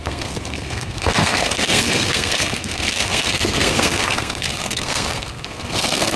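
Dry fallen leaves rustling and crunching underfoot as someone steps through leaf litter, a run of crackles starting about a second in and louder near the end.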